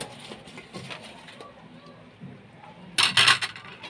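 Fried chicken wings tipped from a bowl into a metal wok of sauce, with soft knocks as they land. A little past three seconds in comes a loud run of quick clattering strokes as a metal spoon scrapes and knocks against the wok to mix them.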